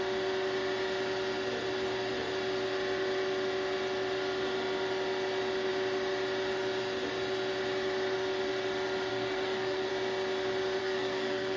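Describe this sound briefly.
Surface grinder running, its motors giving a steady whine with several constant tones that hold unchanged throughout.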